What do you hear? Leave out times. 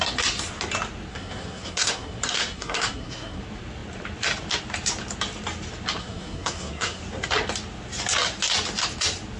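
Mylar bag crinkling and crackling in short irregular bursts as its top is pressed shut between the jaws of a hot handheld heat sealer.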